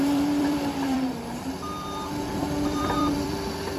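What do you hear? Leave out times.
Liebherr 746 crawler dozer working: a loud, steady machine whine that sags in pitch and climbs back again several times, with a reversing alarm beeping in short groups of one to three beeps at several points.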